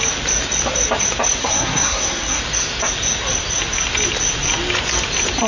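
Insect chirping in a high, even pulse, about four chirps a second, with scattered faint clicks. Near the end, a louder pitched call or voice lasts about a second.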